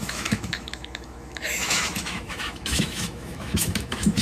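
Irregular light clicks, taps and scrapes of hard plastic as a cat rummages with its head inside a cut-open plastic cat-litter jug and climbs over the jugs. There is a short scraping rustle about one and a half seconds in.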